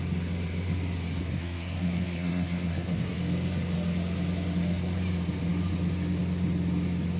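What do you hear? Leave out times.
Lamborghini Aventador's V12 idling steadily, with a deep, even tone.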